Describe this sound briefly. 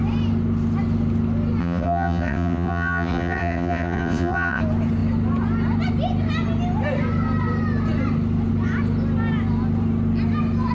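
The LED-screen truck's engine running steadily, a low even hum.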